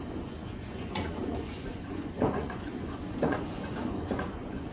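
Close-up eating sounds of a meal of adobo and rice: soft wet handling and chewing noises, with a few sharp clicks of tableware, the loudest about two and a half seconds in.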